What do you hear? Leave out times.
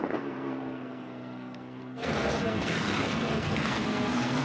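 Mitsubishi Lancer Evolution X rally car's turbocharged four-cylinder engine at full throttle, revving up through the gears with the pitch climbing and dropping at each shift.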